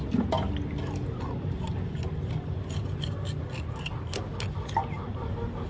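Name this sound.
fish scaling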